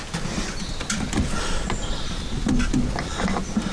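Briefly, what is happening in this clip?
Small metallic clicks and rubbing from a tractor throttle cable's threaded end and nut being worked by hand at its bracket while the cable is refitted.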